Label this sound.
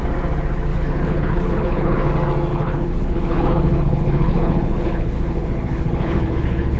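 engine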